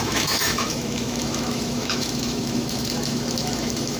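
Egg fried rice sizzling gently in a nonstick pan, with a few scrapes and taps of a metal spatula against the pan, most of them in the first second.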